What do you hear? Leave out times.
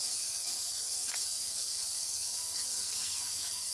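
Steady high-pitched drone of an insect chorus.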